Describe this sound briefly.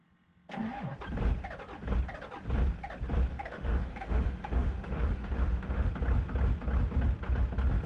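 12-valve Cummins inline-six diesel in a Ford F-350 starting cold at about 10 degrees with no intake heater.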